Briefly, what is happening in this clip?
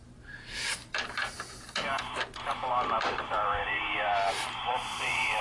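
Single-sideband voice traffic on the 20-metre amateur band, received by an R-2322/G military HF receiver tuned to 14.300 MHz and played through a loudspeaker.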